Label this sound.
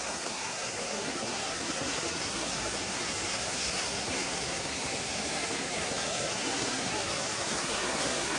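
stream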